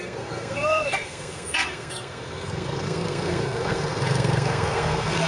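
Street traffic: a minibus taxi's engine running and growing louder as it pulls in close, with a short horn toot about one and a half seconds in. Voices calling are heard early on.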